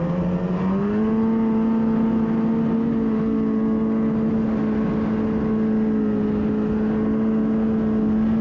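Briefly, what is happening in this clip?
Ski-Doo snowmobile engine running under way, its pitch shifting with the throttle.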